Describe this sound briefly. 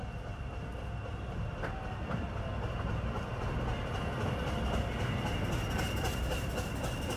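Diesel locomotive hauling coaches slowly into the station and past, its engine rumble growing steadily louder as it nears.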